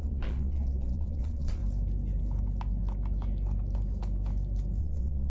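Scalpel cutting and pulling a fox squirrel's skin away from the carcass: scattered small wet clicks and ticks, thickest in the middle, over a steady low hum.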